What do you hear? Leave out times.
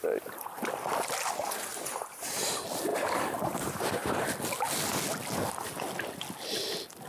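Shallow river water splashing and sloshing as a hooked brook trout thrashes at the surface and is scooped into a landing net.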